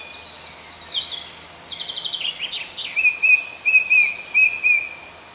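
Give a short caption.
Songbirds singing.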